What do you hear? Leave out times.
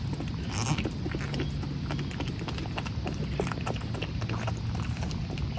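Goats faintly vocalizing around a newborn kid.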